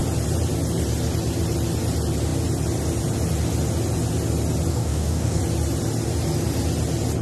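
Paint spray gun hissing as it lays clear coat, over the steady low hum of the paint booth's fans. The hiss cuts off about seven seconds in, when the trigger is released.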